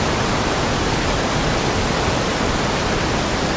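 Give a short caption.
Waterfall in flood after days of heavy storm rain, roaring.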